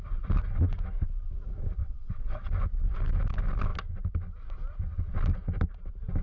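Sled sliding down a snowy slope, rumbling and scraping over the snow in uneven surges, with children's voices over it.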